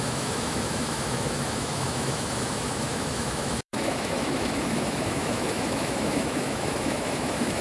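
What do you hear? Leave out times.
Waterfall and the stream below it rushing steadily over rocks.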